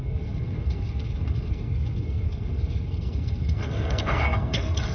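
Steady low rumble of a sci-fi film's ambient drone, with faint steady tones above it. About four seconds in, a hiss with a few sharp clicks joins it.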